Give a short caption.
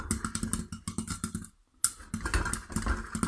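Popcorn popping inside a lidded stainless-steel pot on a gas hob, the heat just turned off.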